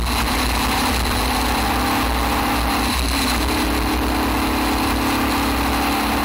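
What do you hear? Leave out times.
Aston Martin DBR1 tribute race car's engine at speed, heard from on board, its pitch climbing under acceleration and dropping several times at gear changes and lifts for corners. A heavy wind rumble from the open cockpit sits under it.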